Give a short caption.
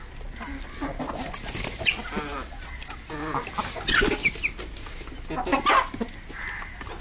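Chickens clucking and chirping softly while pecking grain off a concrete floor, their beaks tapping many small clicks.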